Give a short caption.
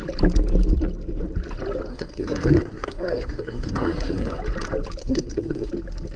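Underwater water noise heard through a submerged camera: gurgling and sloshing over a constant low rumble, with many irregular clicks and crackles.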